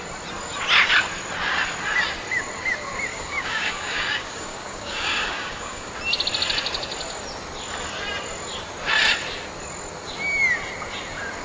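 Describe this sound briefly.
Birds calling over steady outdoor background noise.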